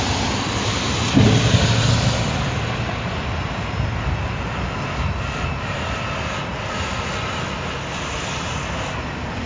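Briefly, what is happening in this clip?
Freight train of autorack cars rolling past on the rails, a steady rumble that fades as the train moves away.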